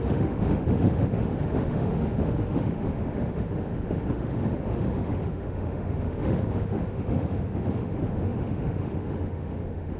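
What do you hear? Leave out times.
Motorcycle riding at road speed: steady wind noise on the microphone over the running engine of a 1999 Honda Deauville NT650V, a V-twin.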